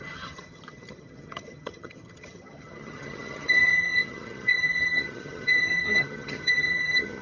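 Vertiv Liebert UPS beeping as it starts up: its alarm buzzer gives a high beep of about half a second once a second, five times, starting about three seconds in. Before that, a few faint clicks of handling the unit.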